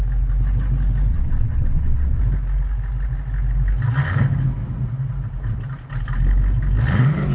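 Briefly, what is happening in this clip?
1979 Chevrolet Malibu's engine.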